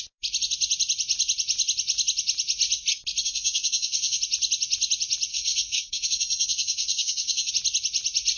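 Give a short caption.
Cucak jenggot bulbul singing continuously (gacor).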